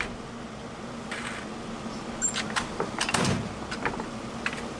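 Hand-cranked candy drop roller clanking and clicking as a rope of hard candy is fed through its rollers, with a louder knock about three and a half seconds in. A small electric fan hums steadily underneath.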